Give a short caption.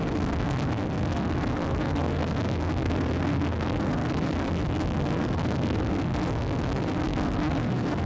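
Loud, steady cabin noise of a Boeing 737-800 in flight: the CFM56-7B jet engines' low hum blended with the rush of air over the fuselage.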